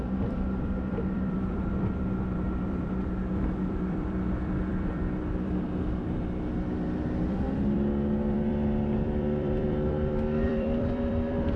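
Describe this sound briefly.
A small boat's motor running at speed under way across open water, a steady engine drone.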